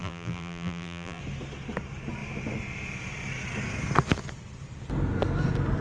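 Car engine running, heard from inside the cabin, with a few sharp clicks shortly before four seconds in. About two-thirds of the way through, the engine and road noise get clearly louder as the car pulls away.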